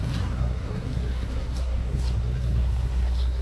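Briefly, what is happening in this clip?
Steady low rumble of the car ferry Ishitegawa's diesel engines as the ship pulls away from the pier under way.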